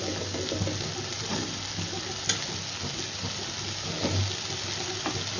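Par-boiled potato cubes frying in oil in a nonstick pan with a steady sizzle, while a wooden spatula stirs and scrapes them. There is one sharp click about halfway through.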